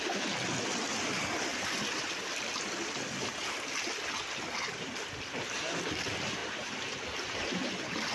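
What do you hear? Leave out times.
Sea water lapping and washing against shoreline rocks: a steady, even wash of water noise.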